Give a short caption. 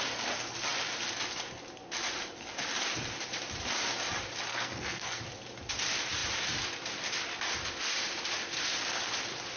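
Plastic cling film and aluminium foil crinkling and crackling as hands wrap and press them around a pork loin, in a dense run of irregular crackles.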